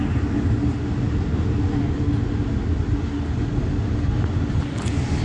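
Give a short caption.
Moving train heard from a coach coupled behind a diesel locomotive with twin Cummins LTA50L V16 engines. The engines' steady drone with a constant hum runs over the rumble of the coach's wheels on the rails.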